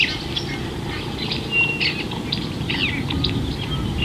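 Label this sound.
goose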